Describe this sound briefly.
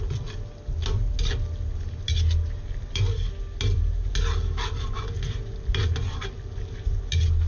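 Chicken pieces sizzling in a large metal wok.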